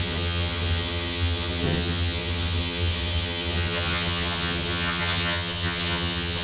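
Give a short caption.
Kitchen tap running steadily into a sink.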